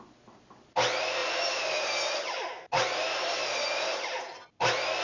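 Craftsman sliding miter saw crosscutting pine 2x4 boards to rough length. Three runs of the saw in quick succession, each starting abruptly with a steady high motor whine; after each of the first two cuts the blade winds down in falling pitch, and the third is still running at the end.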